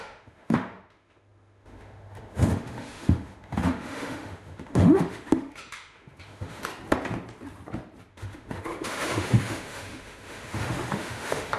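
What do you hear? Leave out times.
A cardboard parcel being handled and unpacked: irregular knocks and thumps of the box on the floor, cardboard flaps scraping and rustling.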